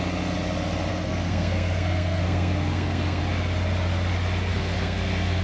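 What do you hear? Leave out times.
Heavy diesel semi-truck tractors running at low speed as they roll past one after another, a steady low engine drone.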